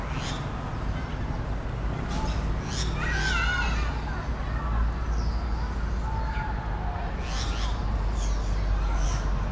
Kaohsiung Municipal Fuh-Hsing Primary School - Standing under a big tree
Standing next to Primary school, Students are playing games, Standing under a big tree.Sony PCM D50
高雄市 (Kaohsiung City), 中華民國, 5 April, 15:12